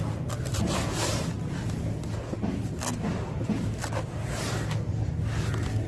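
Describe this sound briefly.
Coarse, gritty dry sand being dug into by hands and poured back into a tub by the handful.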